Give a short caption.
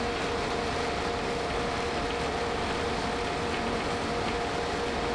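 Cabin noise inside a 1988 Ikarus 280.03 articulated bus, its Rába-MAN six-cylinder diesel running steadily, with a constant whine over the engine and road noise.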